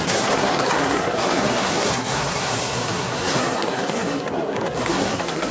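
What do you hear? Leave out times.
Wind rushing over the camera microphone during a skydive descent.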